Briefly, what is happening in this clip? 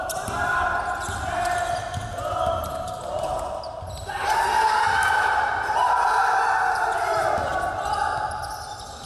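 A basketball bouncing on a hardwood gym floor as it is dribbled during play, with players' voices calling out across the court.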